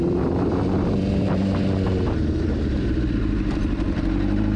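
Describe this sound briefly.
Honda CBR1000RR inline-four engine heard from the rider's seat, its pitch rising and falling as the bike speeds up and slows.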